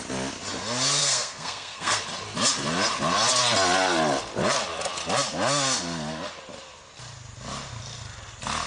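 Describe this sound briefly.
Off-road dirt bikes passing one after another on a dirt trail, their engines revving up and down as each rider goes by, one after another through the whole stretch.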